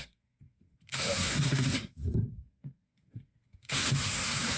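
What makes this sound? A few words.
power drill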